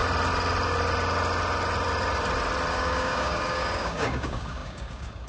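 Vehicle engine running steadily with a low hum. About three and a half seconds in there is a knock, and the sound drops away for a second or so before the engine noise returns.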